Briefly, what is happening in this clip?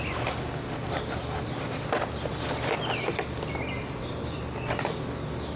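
Cardboard product box and its wrapped contents being handled and unpacked: a few sharp taps and clicks with light rustling.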